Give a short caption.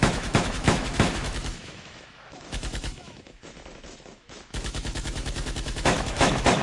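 Automatic gunfire in a night firefight.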